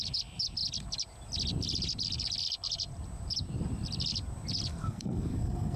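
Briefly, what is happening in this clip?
Tree swallows chirping and twittering in a dense, almost unbroken chorus, with low wind rumble on the microphone.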